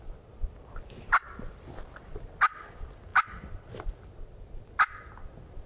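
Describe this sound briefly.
Hen turkey yelps made on a hunter's mouth call: a few scattered notes.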